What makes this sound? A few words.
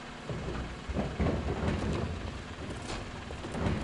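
wheelie bin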